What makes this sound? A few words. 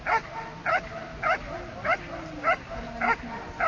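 dog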